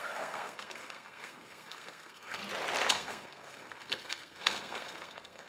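Fabric rustling and rods clicking as a Godox lantern softbox's collapsible rod frame is lifted inside its white diffuser cover, with one sharp click about three seconds in and a few lighter clicks after.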